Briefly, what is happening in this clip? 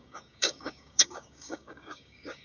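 A person chewing a mouthful of food: an irregular run of sharp clicks and smacks.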